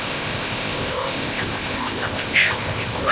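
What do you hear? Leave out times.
Steady rush of a tall waterfall, several streams falling into a plunge pool.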